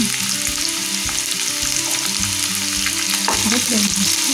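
Boiled elephant foot yam pieces and green chillies sizzling and crackling in hot oil in a non-stick kadai, stirred with a wooden spatula.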